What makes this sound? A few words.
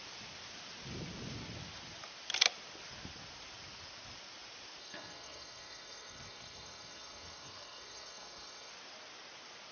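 air rifle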